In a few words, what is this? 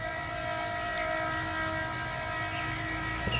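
train horn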